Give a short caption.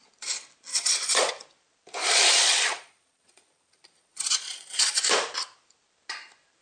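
Cardboard shipping box being opened by hand: a string of short tearing, scraping and rustling noises as packing tape is cut and pulled away and the cardboard flaps and inserts are handled.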